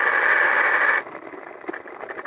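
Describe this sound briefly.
A diver breathing on a demand regulator, heard over the dive communications line.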